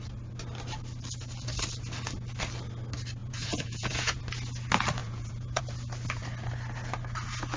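A CD and its card wallet being handled: faint scraping and rustling of disc and card with scattered light clicks, over a steady low hum.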